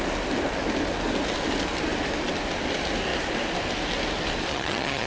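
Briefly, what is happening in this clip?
Model train hopper cars rolling past on curved track: a steady rolling noise of small metal wheels on the rails.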